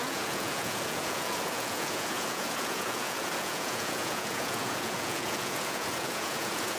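Heavy hail storm: hailstones and rain pelting down in a dense, steady hiss, with a few sharper ticks of single stones.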